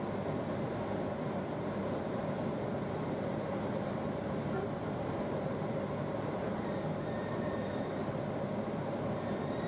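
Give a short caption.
Joban Line electric train heard from inside the carriage, running with a steady rumble of wheels and motors.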